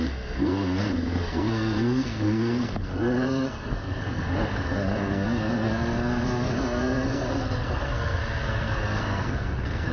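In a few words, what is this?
dirt bike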